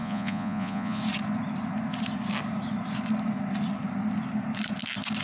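Plastic film crackling and rustling in small clicks as hands stretch Parafilm grafting film around olive scions, with a louder cluster of crackles about four and a half seconds in. A steady low hum runs underneath.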